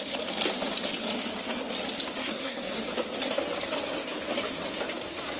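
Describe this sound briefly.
Hard plastic wheels of children's ride-on toy cars rolling over concrete paving tiles, a steady rough rolling noise.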